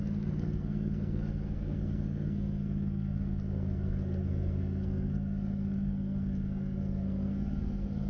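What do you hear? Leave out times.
Toyota LandCruiser 76 Series four-wheel drive's engine pulling steadily under load up a rocky track, heard from inside the cab, with occasional knocks and rattles.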